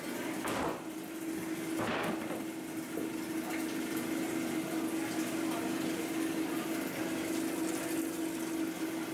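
Steady hum of bakery machinery over a constant wash of noise, with two short rushing sounds about one and two seconds in as dough trays are handled.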